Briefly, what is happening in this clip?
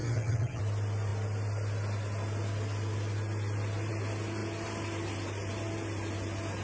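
Heavy semi-truck diesel engine running steadily with a deep, even hum, hauling tipper trailers on a dirt road.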